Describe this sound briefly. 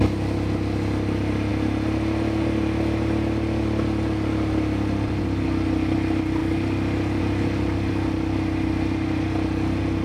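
ATV engine running at a steady cruising pace, a constant drone with no big revs.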